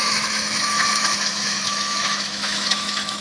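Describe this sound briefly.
John Deere 333G compact track loader running hard with its MH60C mulching head spinning, chewing into brush with a steady drone and crackling.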